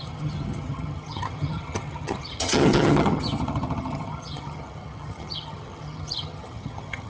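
A metal garden gate shuts with a clang about two and a half seconds in, its metal ringing on briefly and fading. Small birds chirp repeatedly in short, falling calls.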